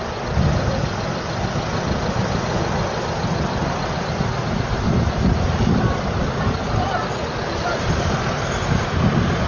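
Traffic noise from vehicles held in a jam: a steady rumble of car and lorry engines running, with faint voices.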